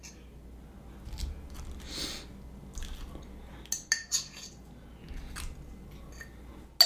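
A metal fork clicking and scraping against a nearly empty jar of cheese sauce, working the last of the sauce out onto the food, with a few louder clinks near the end.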